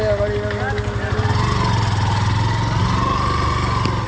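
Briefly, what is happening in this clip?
Vehicle engines running with a steady low hum, motorcycles among them, while people talk in the background.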